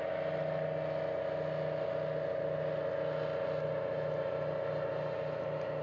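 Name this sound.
ultralight aircraft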